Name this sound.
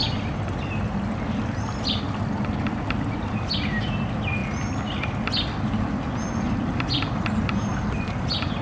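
songbird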